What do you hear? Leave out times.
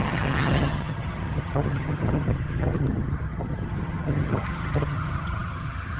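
Wind buffeting the microphone of a camera on a moving road bike, mixed with road noise and passing cars.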